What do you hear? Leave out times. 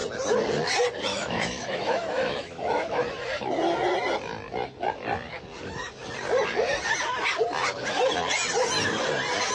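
Several pigs grunting and oinking close up, many short calls one after another.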